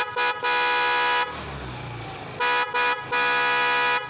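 A pair of motorcycle electric horns sounding together: two short toots and a long blast, then after about a second's pause two short toots and a long blast again. Between the blasts the motorcycle rickshaw's engine is idling.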